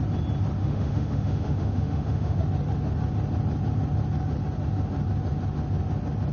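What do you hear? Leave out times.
A boat's engine running steadily with a constant low drone, under an even rushing hiss.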